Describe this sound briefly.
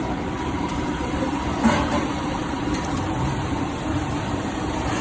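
Steady low roar of a stall's gas burner under a large pot of simmering daal.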